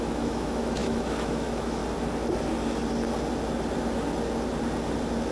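Steady low electrical hum and hiss, with a few faint clicks.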